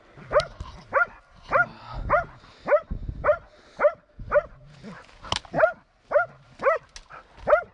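Hunting dog barking steadily at a shot wild boar down in the thicket, baying it with a regular run of short barks, nearly two a second.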